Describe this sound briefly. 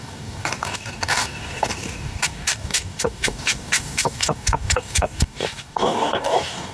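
Crisp varikki rusks cracking and crunching under a stone roller rolled over a stone grinding slab.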